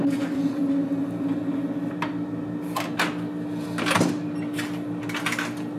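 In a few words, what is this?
sound effect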